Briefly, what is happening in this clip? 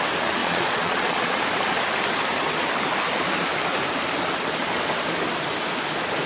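Small rocky woodland stream rushing over shallow rapids, a steady flow of water.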